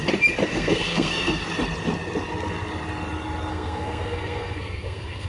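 Amtrak Superliner passenger cars rolling past at close range, their wheels clicking quickly over rail joints. The clicking stops about two seconds in, leaving a steady rumble as the last car moves away.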